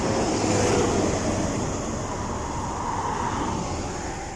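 Steady road noise inside a moving car at highway speed: the even rush of tyres and wind, a little louder about a second in, then easing slightly.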